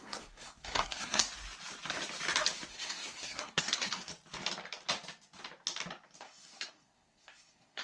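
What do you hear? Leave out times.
A cardboard shipping box being opened by hand: packing tape peeled and torn, cardboard flaps handled with sharp crackles and knocks.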